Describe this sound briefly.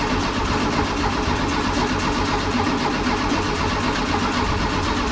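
Air-cooled flat-four engine of a 1964 VW Beetle being cranked on the starter. A few short separate bursts come first.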